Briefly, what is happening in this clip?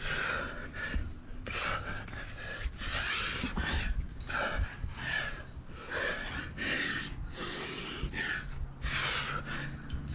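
A rock climber breathing hard.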